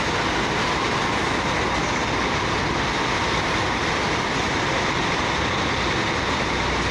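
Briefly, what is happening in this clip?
Steady noise of diesel coach engines running, with no change in level throughout.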